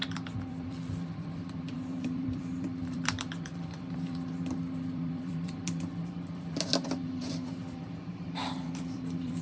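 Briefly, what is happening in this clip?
Wooden popsicle stick stirring two-part epoxy resin in a plastic cup, with scattered light clicks and taps of stick and plastic cups, over a steady low hum.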